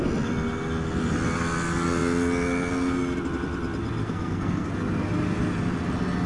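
Small two-stroke Simson moped engines running on the road, one engine's pitch rising and then falling near the middle as a moped goes past.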